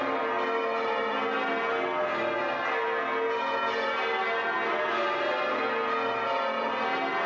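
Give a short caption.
A peal of church bells rung in changes, each round stepping down the scale and following the last without a break.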